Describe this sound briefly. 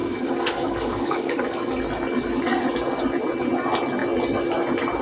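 Curry gravy simmering in a pan on a lit gas stove: a faint, steady hiss and bubbling, with a low steady hum underneath.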